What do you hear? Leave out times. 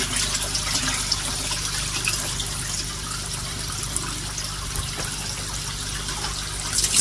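Small pond fountain jet spraying water that falls back onto the pond's surface as a steady patter of drops.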